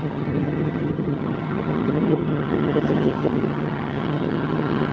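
Airbus A319 airliner's jet engines on the runway: a steady jet noise with a faint high whine, under heavy low rumble from wind on the microphone.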